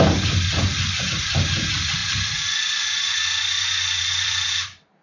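The electric motors of a LEGO Technic rover running with a steady whirring hum while its wheels push against a wooden step. A few knocks of the wheels and plastic frame against the planks come in the first two seconds. The sound cuts off suddenly near the end.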